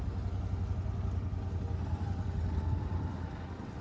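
Motorcycle engine running steadily, with a strong low hum that eases slightly near the end.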